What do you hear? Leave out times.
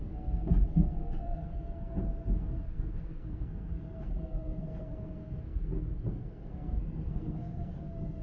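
JR Central Type 313 electric train heard from the cab, running with a steady low rumble and wheel clicks over rail joints and points as it comes into a station.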